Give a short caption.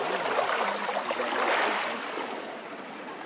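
Ocean surf.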